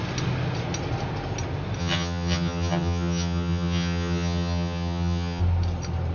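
Steady low mechanical hum with scattered light metallic clicks as a steering tie rod end is handled.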